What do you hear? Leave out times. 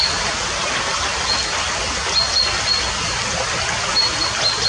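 River water running steadily over rippling shallows.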